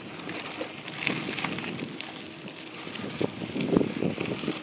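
Bicycles rolling along a dirt trail: tyre noise and wind buffeting the microphone, with light rattles and knocks from bumps that come thicker in the second half.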